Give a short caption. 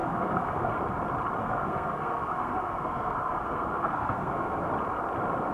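Steady rushing wind and road noise from a bicycle rolling along asphalt, with wind buffeting the microphone of the bike-mounted camera.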